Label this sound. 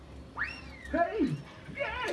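toddler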